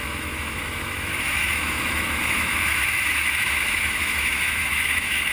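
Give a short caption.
Steady rush of wind on the microphone and tyre noise on asphalt from a moving vehicle.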